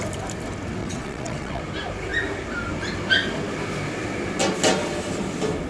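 Dogue de Bordeaux (French mastiff) puppies giving a few short high cries over a steady background rumble, with a sharp metal clatter about four and a half seconds in.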